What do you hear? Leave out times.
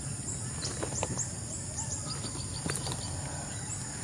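Rural yard ambience: faint rooster crows several times over a steady high-pitched insect drone.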